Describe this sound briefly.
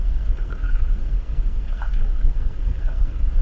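A hooked trout splashing and thrashing at the water's surface in repeated short bursts, with a steady low wind rumble on the microphone.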